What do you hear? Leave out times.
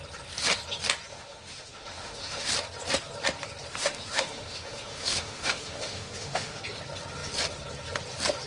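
Knife chopping leafy greens on an aluminium tray.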